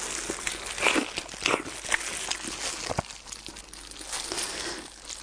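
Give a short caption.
Disposable plastic gloves crinkling in irregular bursts as hands pull apart braised pork trotters, with sticky tearing of skin and meat, and biting and chewing.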